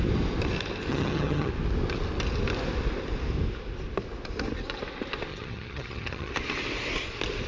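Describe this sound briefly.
Ice hockey skates scraping and carving on rink ice, heard through a GoPro worn by the skater, with a heavy low rumble of movement on the microphone. Sharp clacks of hockey sticks and puck land every so often.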